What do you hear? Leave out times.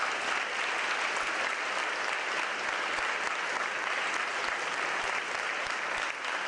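Audience applauding.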